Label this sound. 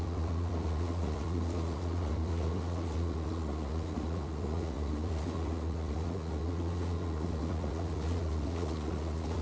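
boat motor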